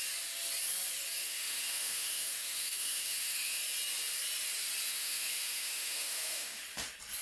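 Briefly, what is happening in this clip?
Small quadcopter's motors and propellers whining steadily as it hovers and climbs.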